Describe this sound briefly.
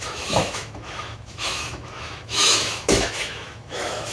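A man breathing hard from exertion.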